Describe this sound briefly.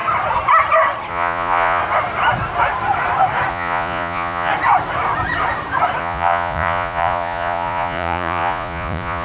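A pack of hunting dogs barking and yelping.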